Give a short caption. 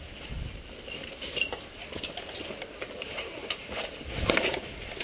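Footsteps crunching over broken concrete and rubble, with irregular small clicks and clinks of loose debris.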